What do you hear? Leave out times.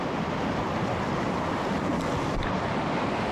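Muddy flash-flood water rushing steadily through a narrow slot canyon, a continuous churning wash of water.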